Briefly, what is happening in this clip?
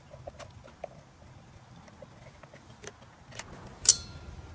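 Hands working on an e-bike's battery mount, controller box and wiring: scattered small clicks, taps and rattles of tools, plastic connectors and wires.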